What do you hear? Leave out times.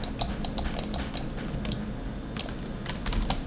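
Computer keyboard keys tapped irregularly, a scattered clatter of short clicks that runs on and off.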